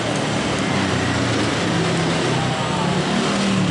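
Street traffic noise, with a motor vehicle engine running steadily from about two seconds in.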